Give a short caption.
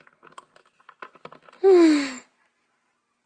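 Plastic Littlest Pet Shop figure tapped on a hard floor as it is hopped along, giving sharp, irregular clicks.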